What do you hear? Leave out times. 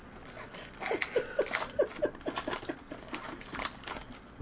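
Foil booster-pack wrappers crinkling and tearing as Pokémon card packs are opened, with cards being handled.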